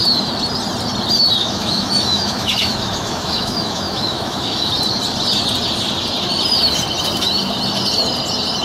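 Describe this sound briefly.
Wild birds calling in forest: dense, rapidly repeated high chirps over a constant background hiss.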